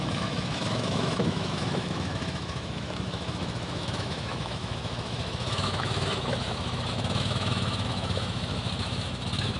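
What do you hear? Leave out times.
Small ATV (four-wheeler) engine running at low speed as the quad crawls down a gravel bank into a shallow river, over the steady rush of the stream's water.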